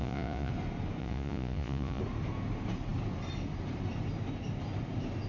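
Alishan Forest Railway train running, heard from inside the carriage: a steady low rumble of the cars on the track, with a few faint, brief squeals.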